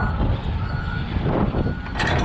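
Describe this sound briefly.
Clicks and rattles of a flatbed trailer's strap winch and its ratchet while a cargo strap is worked tight over the load, over a low steady rumble.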